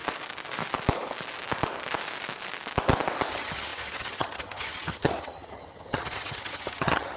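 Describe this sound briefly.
Consumer aerial fireworks going off in a continuous volley: dense crackling and popping.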